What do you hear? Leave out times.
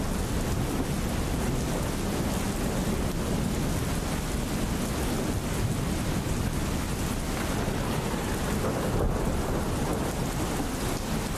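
Heavy rain pouring steadily onto a roof.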